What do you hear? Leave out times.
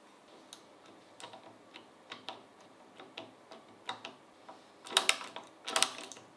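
Restored 1890s Weltrecord ratchet screwdriver turning a wood screw in a wooden block.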